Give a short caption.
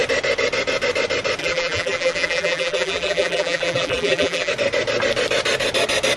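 Spirit box sweeping through radio stations.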